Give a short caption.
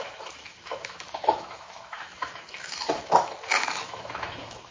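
Close-up eating sounds of a person chewing crunchy fried yellow bass: irregular short crunches and mouth clicks, with a few louder ones, as pieces of the fish are torn off by hand.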